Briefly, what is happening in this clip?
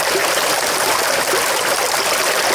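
Steady rushing sound of running water.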